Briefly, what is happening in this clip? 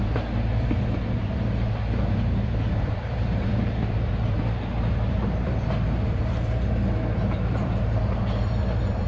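Small open-car zoo train running along its track, heard from aboard: a steady low drone of the train in motion.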